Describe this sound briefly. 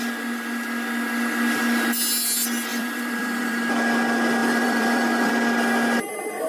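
Table saw running.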